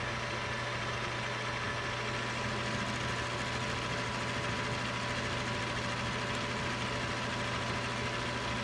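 Metal lathe running steadily, its chuck spinning a steel bolt while the tool takes a light turning cut off the bolt's shoulders.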